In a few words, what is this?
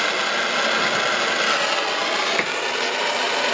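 propane torch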